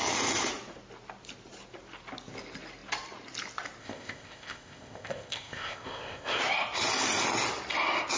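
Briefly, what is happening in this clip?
A person eating tomato beef instant noodles close to the microphone: many short chewing and mouth clicks, with a few longer slurps.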